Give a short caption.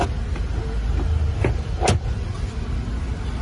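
A car's plastic glove box clicking and knocking as it is fitted back into the dash and shut: about five sharp clicks and knocks.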